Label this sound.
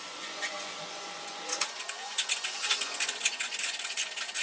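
hand tool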